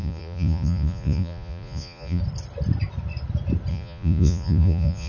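Hands crocheting wool yarn with a crochet hook close to the microphone: irregular low rumbles from handling, with many light quick clicks and ticks.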